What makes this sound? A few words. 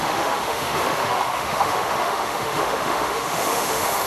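train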